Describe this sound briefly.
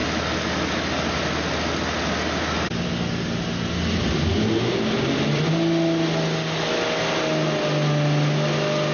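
Jeep 4.6-litre stroker inline-six running on an engine dyno. After a steady low running note, it revs up under load in a dyno pull.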